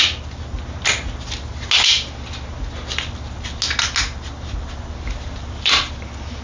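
Rubber cue wrap being rolled by hand along the butt of a wooden pool cue, giving a few irregular sharp snaps and short rubbing sounds as the rubber grips and releases, over a steady low hum.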